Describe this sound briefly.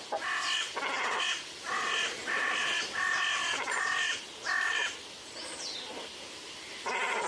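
Cormorants calling: a quick rattle of clicks.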